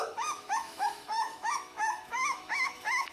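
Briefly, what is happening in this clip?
A litter of newborn bull terrier puppies squeaking and whining without pause.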